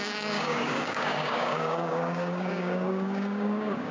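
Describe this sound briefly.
Hyundai i20 WRC rally car's 1.6-litre turbocharged four-cylinder engine at racing speed on a circuit. It revs up hard through the gears again and again, the pitch climbing in each gear and dropping back at the shifts and on braking into corners.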